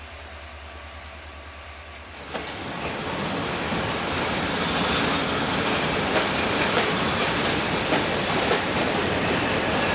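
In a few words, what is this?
train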